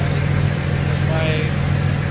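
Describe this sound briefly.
Semi-truck diesel engine idling close by.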